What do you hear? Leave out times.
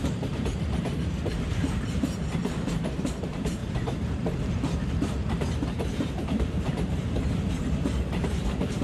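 Container freight train's wagons rolling past: a steady rumble of wheels on rail with many small clicks as they cross joints and points.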